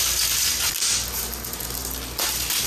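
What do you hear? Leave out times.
The framed glass side panel of a Lian Li Q58 PC case being handled and fitted against the case's metal frame.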